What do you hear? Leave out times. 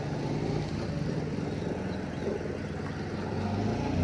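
Road traffic: motor vehicle engines running past close by, with motorcycles among them.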